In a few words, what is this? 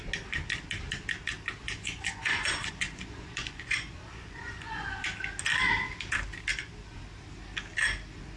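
spoon in bowl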